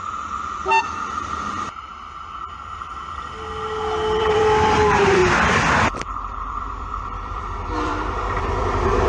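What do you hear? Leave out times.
A series of short clips of railway locomotives sounding their horns as they approach and pass: several short horn blasts, one dropping in pitch as the train goes by, with the rising rush and rumble of a passing train between them. The sound jumps abruptly at each cut between clips.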